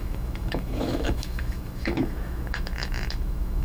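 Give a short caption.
Small plastic parts of a TOMY FlipBot toy being handled and fitted together: irregular light clicks and scrapes, with a few sharper clicks, over a faint steady low hum.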